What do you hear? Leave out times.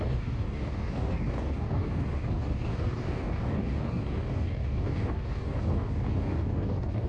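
Wind buffeting an action camera's microphone on a mountain bike riding a dirt trail, with a steady low rumble and many small clicks and rattles.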